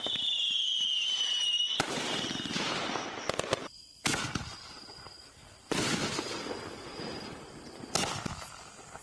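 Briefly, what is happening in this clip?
4-inch canister firework shells going off in a steady sequence.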